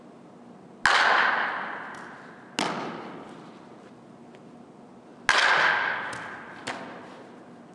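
Two loud, sharp smacks of a softball striking home, each ringing on in a large echoing indoor hall and each followed about a second and a half later by a lighter smack.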